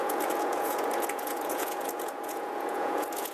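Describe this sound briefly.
Cellophane sleeve being crinkled and peeled off a cigar by hand: a scattering of small irregular crackles over a steady hum.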